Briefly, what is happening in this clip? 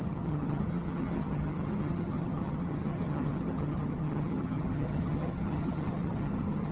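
Steady in-cab road and engine noise of a Mercedes Sprinter van cruising at dual-carriageway speed.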